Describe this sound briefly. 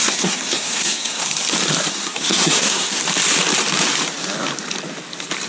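Crumpled brown kraft packing paper and a white paper wrapper rustling and crinkling as hands pull them out of a cardboard box. The crinkling is continuous and uneven.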